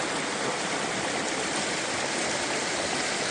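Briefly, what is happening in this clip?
Mountain stream rushing and splashing over rocks, a steady loud hiss of water.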